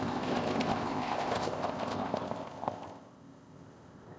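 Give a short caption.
Mercedes GLC SUV driving over a gravel dirt track: tyres crunching on loose stones with a faint steady hum.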